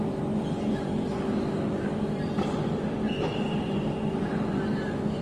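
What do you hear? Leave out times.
Steady mechanical hum of an indoor tennis hall, with a handful of sharp tennis ball strikes off racquets.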